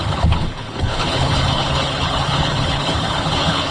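A 21-foot Crooked Pilothouse boat's engine idling steadily.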